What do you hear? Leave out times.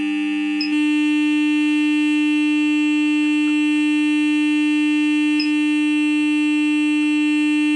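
Samsung UA40D6000 TV speaker in its plastic enclosure playing a steady 300 Hz sine test tone, with a noisy, rattly buzz over it: the blown speaker rattles at this frequency.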